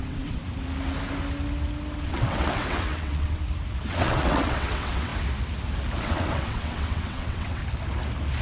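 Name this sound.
lake waves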